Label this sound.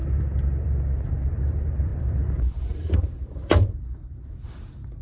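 window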